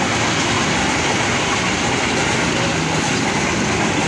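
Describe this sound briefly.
Ex-JR East 205 series electric multiple unit (KRL Commuter Line) passing along a railway viaduct overhead.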